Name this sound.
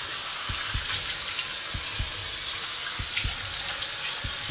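water tap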